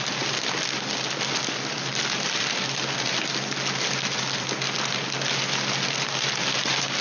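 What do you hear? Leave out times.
Television static.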